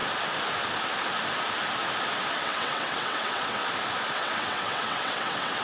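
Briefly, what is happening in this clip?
Heavy rain pouring down steadily, a dense, even hiss of a downpour that neither builds nor eases.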